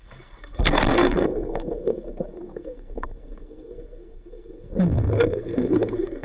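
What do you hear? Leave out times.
Water splashing and gurgling as a spearfisher's gun-mounted camera goes under the surface.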